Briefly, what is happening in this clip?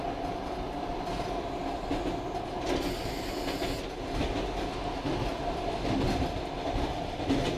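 ER2 electric multiple unit heard from its driver's cab while running: a steady hum under a scatter of wheel knocks over rail joints and points.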